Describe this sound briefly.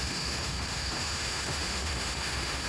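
A fishing reel working steadily under the load of a hooked sturgeon, a continuous mechanical ratcheting sound with no separate clicks, over a low rumble.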